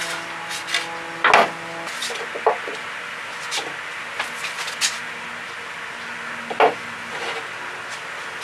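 Wooden shelf boards and black-iron pipe legs with floor flanges knocking together as the boards are set onto the legs. There are a few sharp knocks, the loudest about one and a half seconds in and another about six and a half seconds in, with lighter taps between. A steady low tone stops about two seconds in.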